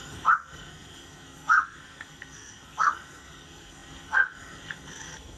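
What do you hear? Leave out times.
Recorded crow-like calls of a black-crowned night heron played from an exhibit speaker.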